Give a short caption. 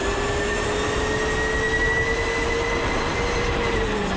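Go-kart running around a track.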